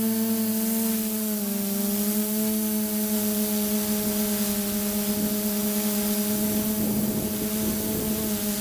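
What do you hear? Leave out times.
Multirotor drone's electric motors and propellers humming steadily, heard from a camera on the aircraft; the pitch wavers briefly as the throttle changes.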